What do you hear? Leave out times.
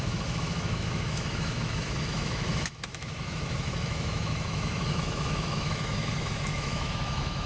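Light aircraft's engine and propeller running steadily at low power while the plane rolls out and taxis, heard from inside the cockpit.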